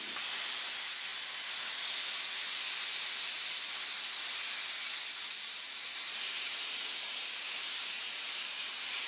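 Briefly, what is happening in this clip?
Plasma cutter cutting through the steel spring mount of an axle casing: a loud, steady hiss of the arc and its air, in two long cuts.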